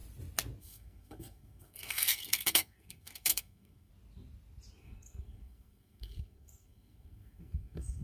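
Handling sounds of a 3D-printed single-shot tray and a .22 pellet being fitted into an air rifle's receiver: scattered small clicks and scrapes of plastic on metal, with a loud scraping rasp about one and a half seconds in and a shorter one a second later. Low rubbing handling noise and a sharp click come near the end.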